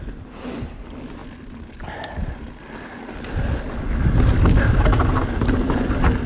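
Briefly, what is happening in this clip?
Mountain bike riding over a dirt and rock trail.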